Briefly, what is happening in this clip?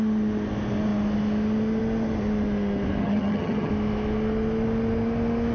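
Motorcycle engine running at steady high revs while riding.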